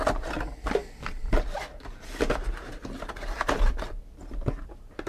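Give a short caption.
Foil trading-card pack wrappers crinkling and tearing as packs are opened and handled, in irregular bursts of crackling and sharp clicks with short pauses.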